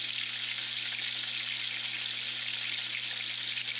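Batter-coated razor clam strips sizzling steadily in shallow hot oil in a frying pan, a dense even hiss with fine crackle. A faint steady low hum sits underneath.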